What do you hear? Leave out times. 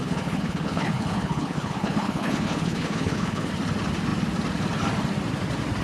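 Steady low engine hum, like a motor vehicle idling nearby, under a constant wash of street noise.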